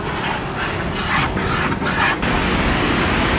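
Cow being hand-milked into a plastic bucket: a few short squirts of milk hitting the bucket in the first half. About two seconds in, this gives way to a steady rush of outdoor background noise.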